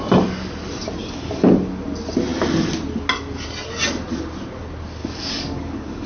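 A serving spoon and pot lid clinking and scraping against a metal cooking pot as food is dished out. It comes as a string of irregular clinks, the first one ringing briefly.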